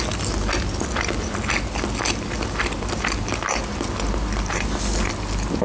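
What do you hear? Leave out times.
Close-miked chewing of a mouthful of sushi rolls.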